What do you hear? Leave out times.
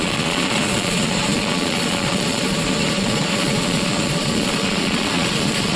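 TIG welding arc burning on copper.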